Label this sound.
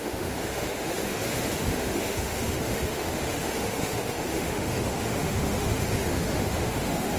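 ocean waves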